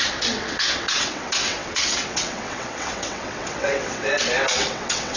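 A dog's paws and claws striking and clicking on a hardwood floor as it paws at a bee, a string of sharp taps that comes in two flurries with a pause between.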